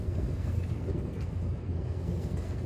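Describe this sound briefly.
Steady low rumble of a JR 383 series limited express electric train running, heard from inside a passenger car.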